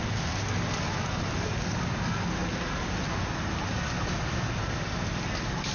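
Steady outdoor background noise: a low rumble under a thin, continuous high-pitched whine, with one short click near the end.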